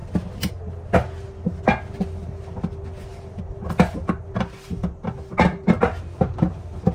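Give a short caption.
Knife chopping food on a cutting board, in irregularly spaced knocks and clicks.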